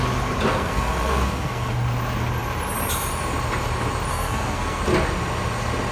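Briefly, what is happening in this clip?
Side-loader garbage truck running with its automated arm lifting and tipping recycling bins: a steady engine drone that steps up and down in pitch under load, a constant thin whine, and several sharp clunks and bangs as the arm and bins work.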